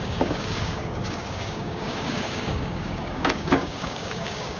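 Water splashing as a hooked mako shark thrashes alongside a boat, with a few sharp splashes, the loudest about three and a half seconds in. Steady wind buffets the microphone over a low rumble throughout.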